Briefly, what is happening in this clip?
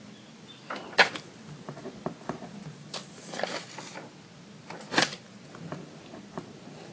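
A sheet of paper rustling as it is handled and written on with a pen, in scattered short rustles.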